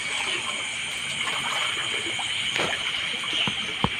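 Steady night ambience by a river: trickling, flowing water under a steady high-pitched drone, with a few sharp knocks near the end.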